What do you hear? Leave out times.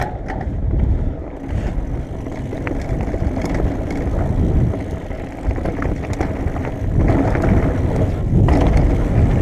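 Mountain bike descending a dirt singletrack at speed: wind rumbling on the microphone, tyre noise on the dirt, and the bike knocking and rattling over bumps.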